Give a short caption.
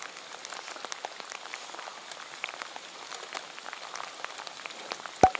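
Heavy rain falling on the lake surface: a steady, dense patter of drops close to the microphone. Four sharper, louder taps stand out from it at irregular intervals.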